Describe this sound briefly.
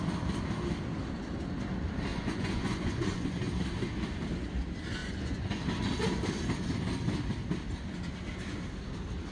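Long freight train's cars rolling past close by.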